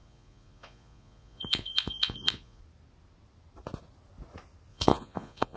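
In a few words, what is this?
alarm panel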